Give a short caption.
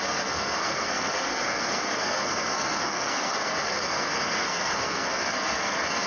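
Floodwater of the swollen Júcar river rushing over the stones of a weir: a steady, even rush of white water.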